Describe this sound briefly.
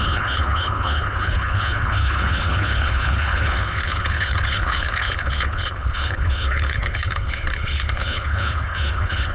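Paragliding variometer beeping in a steady train of short high tones, its pitch shifting up and down: the audio signal of the glider climbing in lift. Wind rushes across the microphone throughout.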